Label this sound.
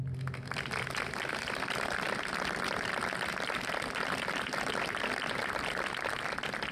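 applause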